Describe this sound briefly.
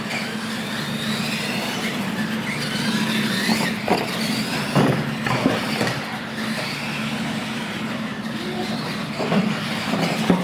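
Radio-controlled monster trucks racing. The motors and gears whine, rising and falling with the throttle.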